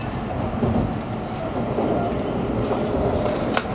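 Cabin noise inside a Shinkansen Nozomi express running at low speed, a steady rumble and rattle of the car on the track. A few brief faint squeaks are heard, and a sharp click comes near the end.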